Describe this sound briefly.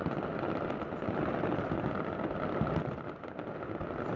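Fireworks display: a dense, near-continuous barrage of aerial shell bursts, the booms and crackle running together.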